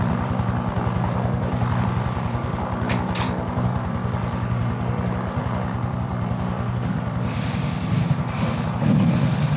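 Steady low mechanical rumble with a rapid fine pulse, like an idling engine, from a film soundtrack played over a hall's speakers. A few brief clicks come around two and a half seconds in, and a louder thump near the end.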